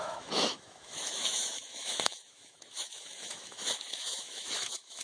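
Footsteps through dry leaf litter and brush: irregular crunching and rustling, with a couple of sharp snaps.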